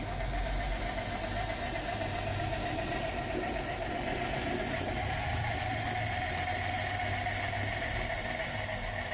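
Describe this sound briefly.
Model HO scale diesel switcher locomotive running, its onboard sound system playing a steady diesel engine drone with slowly shifting pitch.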